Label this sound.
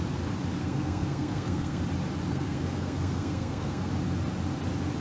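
car interior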